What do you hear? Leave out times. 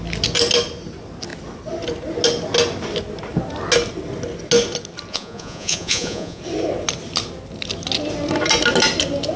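Small plastic and metal toy train parts handled on a hard table: irregular clicks, taps and light knocks as pieces are picked up, fitted and set down.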